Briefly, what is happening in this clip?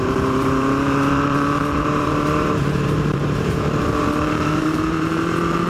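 A 1981 Honda CB750's inline-four engine, fitted with pod air filters, pulling hard at high revs through the gears on a top-speed run. Its pitch rises steadily in each gear.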